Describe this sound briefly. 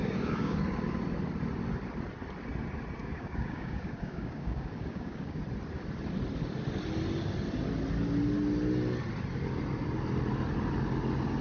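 Busy road traffic passing close by: cars and motorbikes driving past with a steady rumble.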